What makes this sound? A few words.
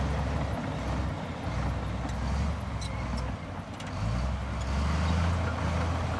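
bulldozer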